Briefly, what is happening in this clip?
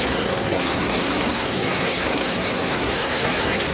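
Fireworks crackling densely and without a break. Countless rapid small pops run together into a steady rattle.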